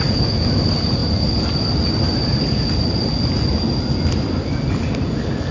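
An insect singing one steady high-pitched tone that stops about two-thirds of the way through, over a steady low rushing.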